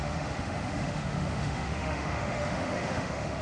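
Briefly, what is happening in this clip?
Road traffic: diesel semi trucks and cars driving by, with a continuous low engine rumble.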